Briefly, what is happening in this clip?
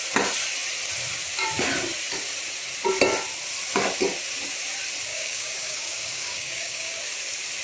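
Mixed vegetables (carrots, green beans, tomato and cauliflower) sizzling in oil in a pot, with a steady hiss. A metal spoon scrapes and stirs them in spells of quick strokes, with only the sizzle between.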